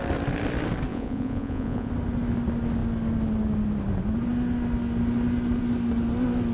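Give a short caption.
Suzuki GSX-R1000 K4's inline-four engine under load at track speed, with wind rush over the microphone.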